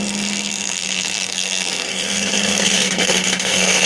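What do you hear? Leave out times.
Arc welder tacking steel seat-base mounts to the side rails.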